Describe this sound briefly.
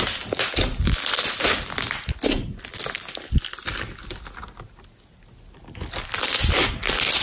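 Hands squeezing, stretching and pressing a sticky slime packed with polystyrene foam beads (floam), giving dense crunchy crackling and sticky popping. It comes in bursts.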